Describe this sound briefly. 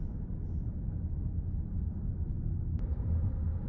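Steady low rumble of road vehicles and traffic.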